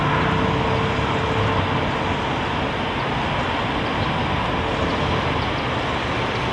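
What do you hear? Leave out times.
Eurofighter Typhoon's twin EJ200 turbofans running at idle as it taxis: a steady rush with a thin whine held underneath.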